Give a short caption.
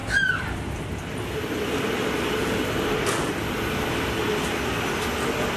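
Steady rumble and hiss inside a Boeing 737-800's passenger cabin.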